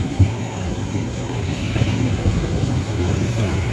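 Wind gusting through trees and buffeting the microphone with an uneven low rumble over a steady hiss.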